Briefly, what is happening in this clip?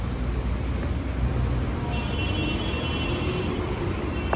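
Steady rumble of passing road traffic, cars and engines going by.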